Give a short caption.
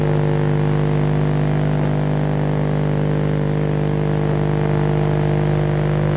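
Steady electrical hum made of several held tones that never change.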